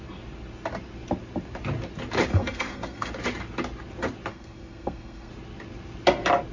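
Irregular clicks and light taps of hand tools and small parts against a dialysis machine's casing during repair work, with two sharper knocks near the end. A faint steady hum runs underneath.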